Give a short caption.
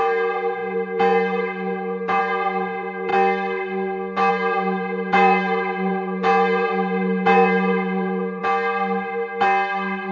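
A large church bell, one of the three cast in 1951 by the Otto foundry of Hemelingen, swinging under an electric ringing drive.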